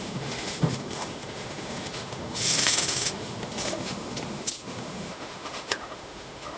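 Cooking sounds from a pan on a stove: small taps, scrapes and clicks of hands and utensils, with a short loud hissing rush about two and a half seconds in.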